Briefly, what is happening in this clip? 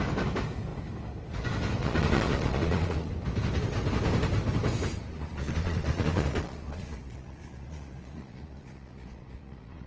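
Freight train cars rolling past: the rumble and clatter of steel wheels on the rails, rising and falling in swells.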